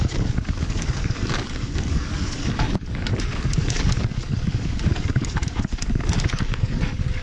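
Mountain bike descending a rough dirt trail: wind buffeting the microphone, tyres rolling over dirt and loose stones, and the bike rattling over bumps with frequent sharp clicks and knocks.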